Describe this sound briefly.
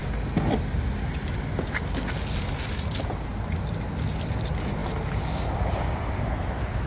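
Steady low outdoor rumble of background noise.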